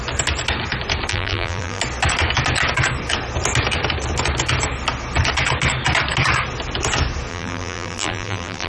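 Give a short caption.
Typing on a computer keyboard.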